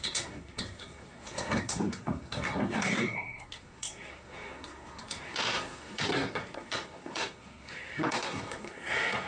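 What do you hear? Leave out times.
Chrome tub spout being worked loose and pulled off its copper stub pipe by hand: a run of irregular metallic clicks, knocks and scrapes.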